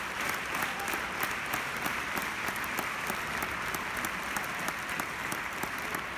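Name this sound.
crowd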